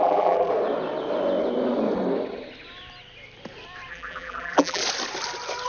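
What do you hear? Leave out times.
Jungle animal sounds.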